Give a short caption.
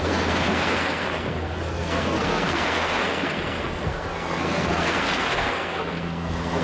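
Small lake waves lapping onto a shore of pebbles and rocks.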